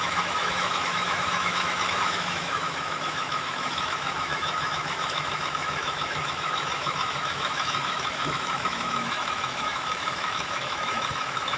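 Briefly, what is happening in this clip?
Dump truck's diesel engine running steadily while the hydraulic hoist raises the loaded bed to tip sand, with a steady high tone over the engine.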